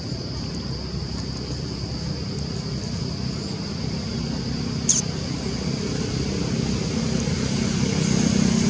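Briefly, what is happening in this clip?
Outdoor background noise.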